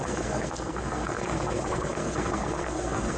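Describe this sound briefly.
Steady bubbling of hot cooking liquid, with a few faint clicks of a metal spatula against the metal roasting pan as salmon fillets are turned over.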